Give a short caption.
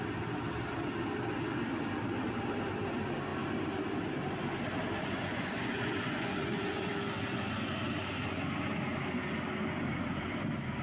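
Heavy truck diesel engine running under load at low speed as a fuel tanker takes a steep hairpin bend: a loud, steady drone.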